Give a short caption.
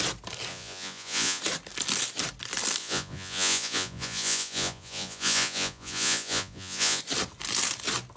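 Hands squishing and kneading slime, a dense, irregular run of crackling, sticky pops.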